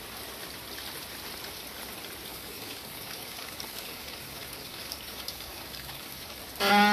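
Steady rain falling on surfaces. Near the end a loud, steady-pitched tone like a horn starts suddenly and holds for about a second over the rain.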